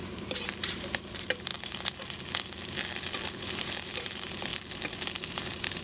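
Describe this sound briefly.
Oil sizzling in a steel wok as chopped pieces fry, with a steel spatula scraping and clicking against the pan.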